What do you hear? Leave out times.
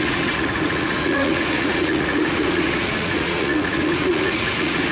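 MakerBot 3D printer printing.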